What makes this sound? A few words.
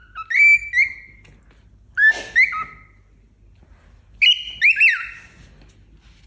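cockatiel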